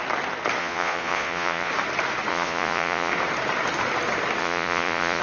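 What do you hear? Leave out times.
A packed crowd clapping steadily and continuously, with voices calling out over the applause.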